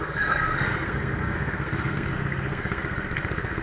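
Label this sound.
motorcycle engine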